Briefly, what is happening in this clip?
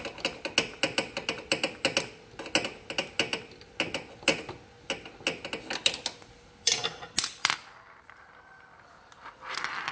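Ratchet wrench clicking as it works a bolt on a Honda PCX scooter's engine casing.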